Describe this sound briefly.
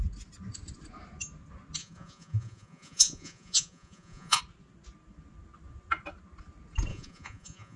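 Turbocharger parts being handled and fitted together on a plastic parts tray.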